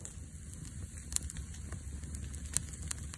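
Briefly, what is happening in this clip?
Resinous log burning in an open fire.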